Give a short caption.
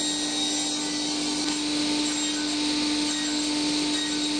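Table saw running steadily, a constant hum over a noisy whir, while a plywood block is passed over the blade to hog out a slot.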